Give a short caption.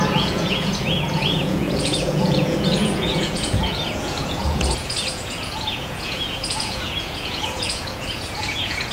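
Small birds chirping in quick, repeated high notes.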